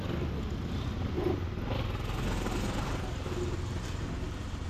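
Motorcycle engine running steadily: a low, even rumble.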